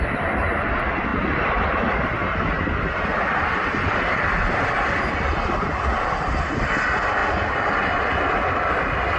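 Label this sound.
jet engine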